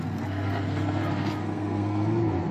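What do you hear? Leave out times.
Porsche Panamera Turbo S Sport Turismo's 4.0-litre twin-turbo V8 running at low speed, its pitch rising and falling a few times with the throttle.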